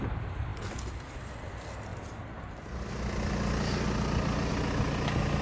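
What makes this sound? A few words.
vehicle engine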